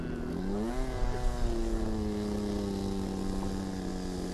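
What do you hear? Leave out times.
RC model airplane's engine and propeller running at low throttle as the plane taxis on grass, the engine note holding steady.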